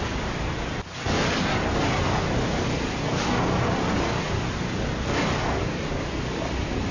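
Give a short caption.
Stormy sea: a steady rush of wind and breaking waves.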